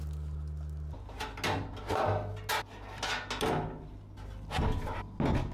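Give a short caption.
A desktop PC's steel case being taken apart by hand: a screwdriver turning case screws and irregular metal clicks, clinks and knocks as parts are handled and lifted out, some in quick runs.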